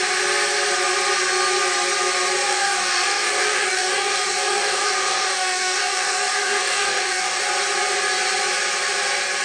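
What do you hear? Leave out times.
Eachine E52 pocket quadcopter's four small motors and propellers whirring as it hovers on altitude hold, a steady whine of several even tones that holds one pitch throughout.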